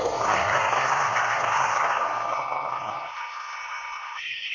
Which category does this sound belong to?
Soundscapes > Urban